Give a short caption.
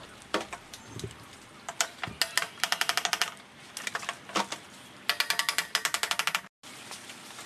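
A knock as the compressor pump rig is set down on a wooden board.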